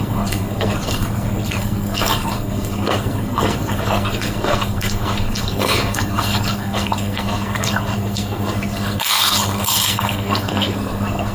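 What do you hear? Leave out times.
Close-miked eating sounds: fingers mixing rice and curry on metal plates and chewing, as small scattered clicks and squelches over a steady low hum.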